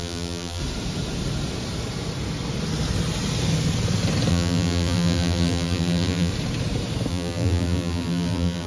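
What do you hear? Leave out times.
Automatic car wash heard from inside the car: water and foam spraying onto the glass over the steady running of the wash machinery.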